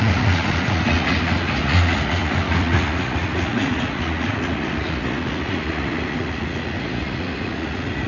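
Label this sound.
freight train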